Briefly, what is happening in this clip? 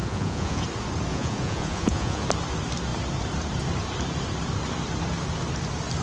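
Steady rain falling, an even hiss of drops.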